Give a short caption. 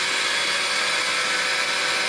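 Recorded sound of an electric blender running at steady speed, its motor a steady whine over a rushing noise.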